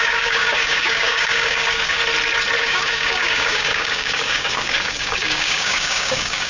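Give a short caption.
Marinated beef strips, just added, deep-frying in hot oil in a stainless steel wok.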